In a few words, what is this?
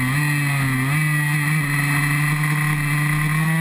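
motorcycle engine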